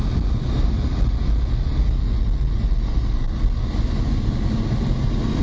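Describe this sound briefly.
Steady in-cockpit drone of a MiG-29 fighter in flight: its twin RD-33 turbofan engines and rushing air.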